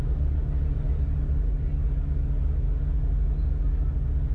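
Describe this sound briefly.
Bus engine idling, heard from the driver's cab as a steady low rumble with a constant hum.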